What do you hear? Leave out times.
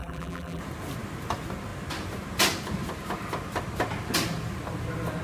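Chef's knife knocking on a plastic cutting board at uneven intervals while an onion is cut.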